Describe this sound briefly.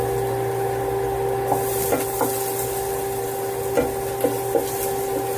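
Chopped garlic going into hot cooking oil in a pot.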